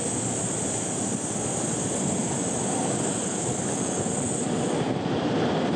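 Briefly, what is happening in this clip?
Outdoor city ambience: a steady rumble of traffic and wind.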